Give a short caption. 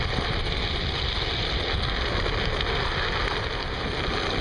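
Wind rushing over the microphone of a camera mounted on a coasting drift trike, mixed with the steady hiss of its wheels running on asphalt.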